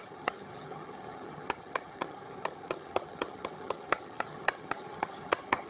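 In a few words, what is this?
chalk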